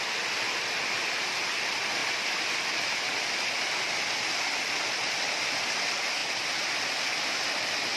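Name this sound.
waterfall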